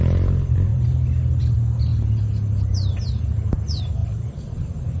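A few short, high bird chirps, each falling in pitch, three of them close together about two and a half to three and a half seconds in, over a steady low rumble.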